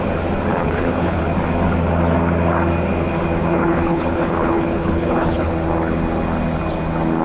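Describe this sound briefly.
Cessna 172 Skyhawk's piston engine and propeller droning steadily as the plane flies past.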